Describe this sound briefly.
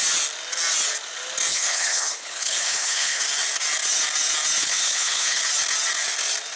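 Angle grinder with a coarse epoxy-impregnated sanding disc, running and sanding into walnut.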